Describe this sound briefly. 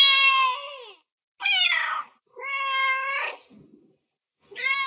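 Domestic cats meowing. First come about six separate meows that differ in pitch and length.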